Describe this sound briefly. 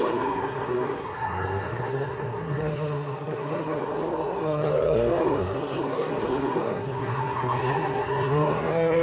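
Toyota 86 drift car engine revving up and down, its pitch rising and falling, with tyres squealing as it slides.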